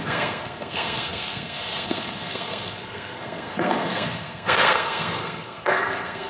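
Cloth duster wiping a chalkboard, a soft rubbing hiss. From about three and a half seconds in come four sharp, scratchy strokes of chalk on the board.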